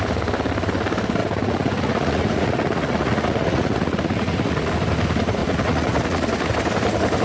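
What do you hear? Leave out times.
Military helicopter's rotor chop over a low engine drone, steady and unbroken.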